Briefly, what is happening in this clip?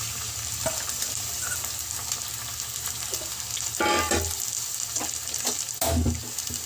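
Cut red onions frying in hot oil in a nonstick pan.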